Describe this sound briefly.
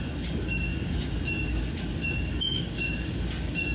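Sound-equipped model railroad locomotive running.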